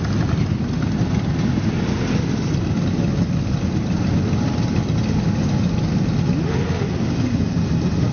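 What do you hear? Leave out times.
Many motorcycle engines running together in a large group, with a steady low rumble and occasional rising and falling revs from individual bikes.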